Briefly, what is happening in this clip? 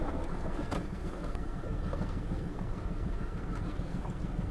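Small aluminum fishing boat moving slowly at trolling speed, its motor running steadily and water lapping against the hull, with a few light knocks.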